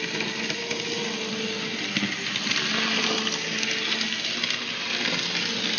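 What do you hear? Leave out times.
ConCor/Rivarossi 4-6-2 Pacific model steam locomotive running steadily along the track under DCC control. Its small motor, gears and wheels make a continuous high whirring noise.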